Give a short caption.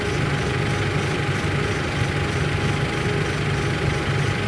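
Steady low engine hum, like a vehicle idling, with a faint steady whine above it that does not change.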